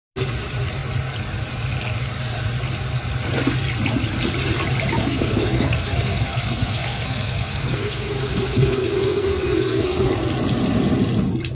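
Water running from a sink tap with a few scattered splashes while a face is rinsed. It starts suddenly about half a second in and stops shortly before the end.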